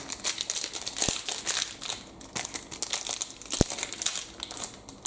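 Magic: The Gathering cards and their booster packaging being handled, crinkling and rustling in quick small crackles, with two small knocks.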